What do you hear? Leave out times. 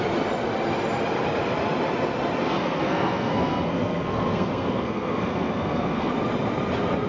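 London Underground Central Line 1992 Stock train pulling out of the platform.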